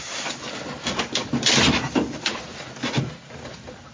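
3D-printed PETG cup-holder insert being forced into a dashboard ashtray slot: plastic scraping and rubbing against the slot's sheet metal and burlap covering, with a few sharp clicks as it goes in.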